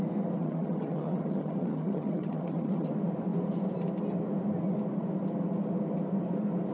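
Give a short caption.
Steady low hum of an Airbus A320's engines at taxi idle, heard from inside the passenger cabin.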